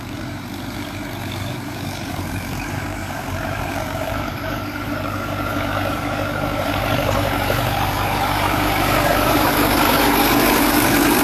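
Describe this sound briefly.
Diesel farm tractor engine running steadily under load while pulling a tillage implement through the soil.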